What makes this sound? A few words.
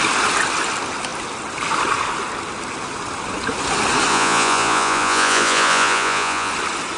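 water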